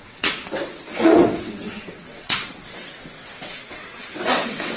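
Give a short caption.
Sharp slaps and smacks of hands and bodies on cotton gi and mat as jiu-jitsu techniques are applied on a kneeling partner, a handful spread through, with short bursts of voice between them.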